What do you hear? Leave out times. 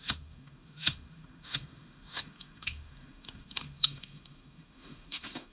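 Small whittling knife slicing into wood.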